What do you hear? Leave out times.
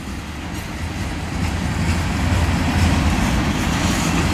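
Freight train cars rolling past.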